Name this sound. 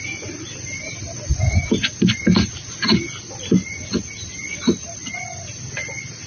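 insects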